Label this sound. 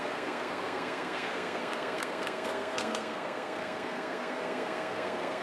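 fan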